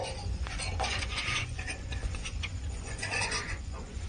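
Metal dip rod knocking and scraping inside a bus's diesel tank filler as the fuel level is checked: a handful of short metallic clicks and clinks, the sharpest just after the start.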